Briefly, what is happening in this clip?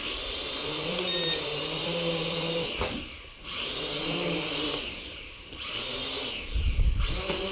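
Syma X5C quadcopter's small motors and propellers whining in flight, the pitch rising and falling in three surges as the throttle is worked.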